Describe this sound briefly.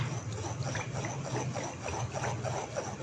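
Metal spoon stirring and pressing wet, ground jamun pulp against a stainless steel strainer, a soft squelching and scraping as the juice is worked through the mesh.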